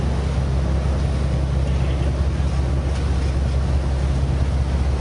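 A boat's engine running steadily under way, a constant low drone, with wind and water noise over it.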